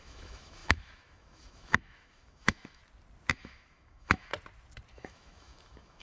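Hatchet splitting dry ash into kindling on a log chopping block: five sharp chops about a second apart, then a few lighter knocks.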